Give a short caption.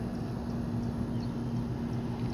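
Road traffic at an intersection.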